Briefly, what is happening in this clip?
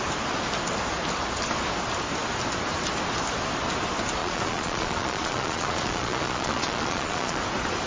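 Gentle rain falling steadily: an even hiss of rain with scattered sharp ticks of single drops striking a surface.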